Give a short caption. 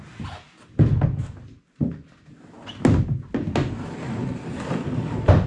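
Plastic kayak hull being loaded onto a metal conduit rack on a trailer. It bumps against the rack in a few separate knocks.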